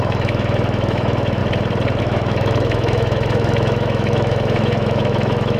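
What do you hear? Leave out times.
Small engine of a 7¼-inch gauge miniature railway locomotive running steadily, heard from the train as it travels along the track.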